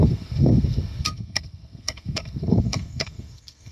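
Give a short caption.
A garlic bulb being broken apart by hand into cloves on a wooden chopping block.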